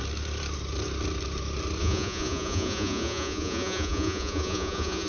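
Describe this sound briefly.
Lifan KPT motorcycle engine running at low, wavering revs on a rough downhill dirt trail, with wind and rattle on the bike-mounted camera.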